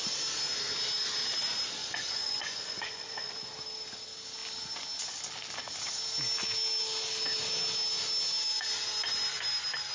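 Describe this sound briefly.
Sharp, irregular clicks of hand tools cutting on a bonsai's wooden trunk while it is trimmed to shape, over a steady high whine.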